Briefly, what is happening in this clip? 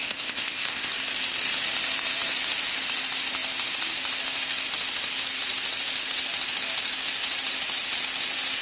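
Lego Technic electric motor driving a plastic gear train: a steady whirring hum of meshing gears.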